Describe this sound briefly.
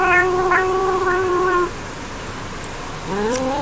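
Calico cat making two long, wavering meow-like calls while eating a lickable treat from a squeeze tube.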